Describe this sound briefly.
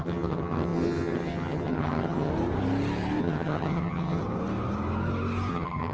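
Cars doing donuts: engines revving up and down over and over, with a continuous wavering tyre squeal.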